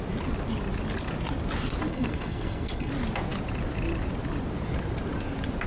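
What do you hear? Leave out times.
Shiba Inu gnawing on a hard cowhide chew: irregular sharp clicks of teeth working on the chew.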